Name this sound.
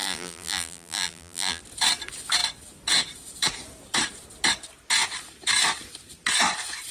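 shovel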